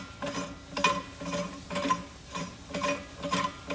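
Steel setting sleeve of a Baker 20 setting tool being screwed by hand onto its adjustment sleeve: metal threads scraping in short strokes, about two a second, each with a faint metallic ring.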